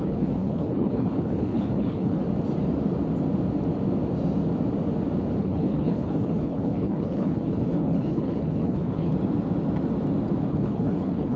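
Steady noise of an Airbus A330-300's twin turbofan engines and rushing air, heard from inside the passenger cabin while the airliner climbs after takeoff. The sound is even and unchanging, mostly low rumble with little high-pitched content.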